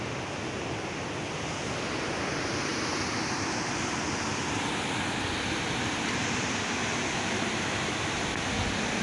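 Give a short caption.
Steady rush of river water flowing over stepped rock ledges.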